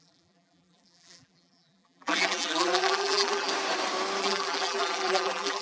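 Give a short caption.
Electric chainsaw running while cutting into a log, its chain lubricated with vegetable oil. It runs in two long bursts with a short pause between them. Each burst starts at once on a steady pitch, dips slightly at times, and winds down with a falling pitch as the motor coasts to a stop.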